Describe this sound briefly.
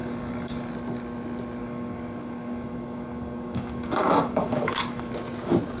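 Small hard items clicking and clattering on a workbench as hand tools and parts are picked up and set down.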